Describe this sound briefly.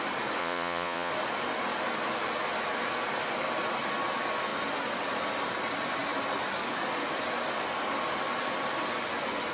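Hoover TurboScrub carpet washer running steadily as it shampoos a rug, a continuous whooshing suction-motor noise.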